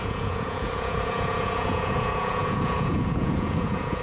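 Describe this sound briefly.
Quad bike with a front-mounted Rammy Brush cutter 120 ATV mowing on a slope: the cutter's small petrol engine and the ATV engine run steadily, with uneven low thumps for most of the time.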